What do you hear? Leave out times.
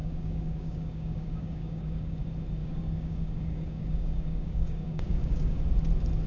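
Cabin noise of an Airbus A320 taxiing.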